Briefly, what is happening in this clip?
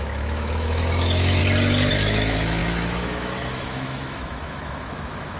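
Road traffic heard from a car waiting at traffic lights.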